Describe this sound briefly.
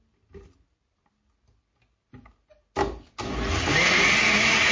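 A few clunks as the glass blender jar is lidded and seated on an Oster blender base.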